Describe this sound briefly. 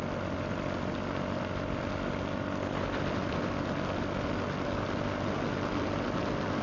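Royal Enfield Meteor 350's single-cylinder engine pulling under hard acceleration at highway speed, with wind rush on the rider's chest-mounted microphone.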